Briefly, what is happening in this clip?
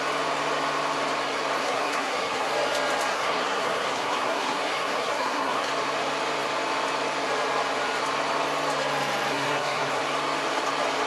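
Diesel engine of a Kubota 75 hp tractor running steadily, heard from inside the closed cab.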